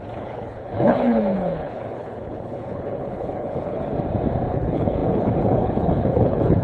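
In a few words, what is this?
motorcycle engine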